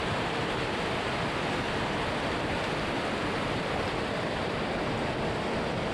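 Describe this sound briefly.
Steady rushing outdoor noise of river water and wind.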